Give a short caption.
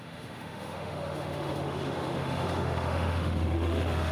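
A motor vehicle passing by on the road.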